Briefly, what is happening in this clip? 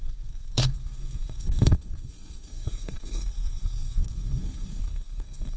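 Enduro motorcycle running at low revs on a slow descent over rough, rocky ground.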